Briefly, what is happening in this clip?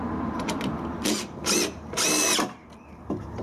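Cordless drill driving screws into decking boards in short bursts, each with a rising motor whine.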